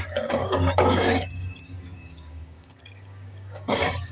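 Metal ladle stirring and scraping wheat rava through boiling water in a metal pot: a stretch of scraping at the start and another brief one near the end, over a steady low hum.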